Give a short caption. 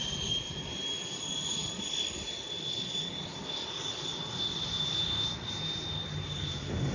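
Aero L-29 Delfín jet trainer's turbojet whining as it taxis.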